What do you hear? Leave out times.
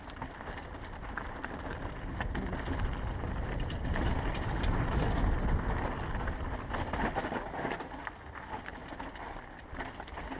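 Mountain bike descending rocky, gravelly singletrack at speed: a constant clatter of tyres over stones and the bike rattling, with rumble and wind on the camera's microphone.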